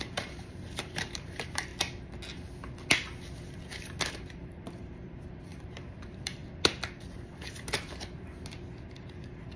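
A deck of tarot cards being shuffled and handled by hand, giving an irregular run of sharp card snaps and slaps, loudest about three seconds in and again about six and a half seconds in.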